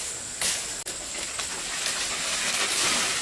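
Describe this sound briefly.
A steady high-pitched insect drone, with many irregular sharp snaps and knocks of people moving through and cutting rainforest undergrowth.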